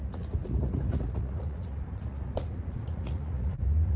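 Quick, irregular patter of a dog's paws running over grass, with a short squeak a little past halfway.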